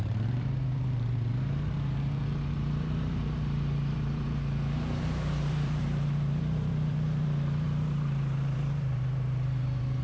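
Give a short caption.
Polaris Sportsman Highlifter ATV engine running steadily under way.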